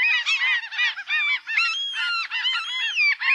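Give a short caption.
An alpaca gives two loud calls, each falling in pitch.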